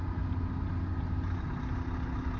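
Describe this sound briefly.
Semi-truck diesel engine running at low revs while the rig reverses slowly.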